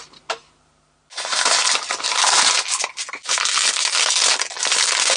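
A foil blind-box bag crinkling loudly as it is handled and torn open by hand. The crinkling starts about a second in, after a few light clicks of the cardboard box.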